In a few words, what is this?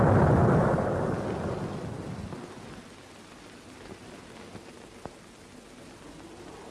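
thunderstorm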